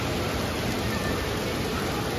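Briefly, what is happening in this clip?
Steady rush of falling and splashing water mixed with distant voices, echoing through a large indoor water park hall.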